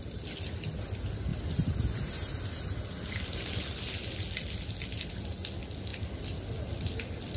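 Water jetting from a hose pipe onto the glass of solar panels: a steady gushing splash with a fine patter of droplets landing on the panels.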